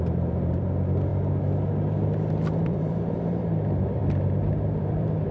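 Car engine and road noise heard inside the cabin while driving: a steady low hum under a constant rush, with the engine note shifting slightly a little before three and a half seconds in.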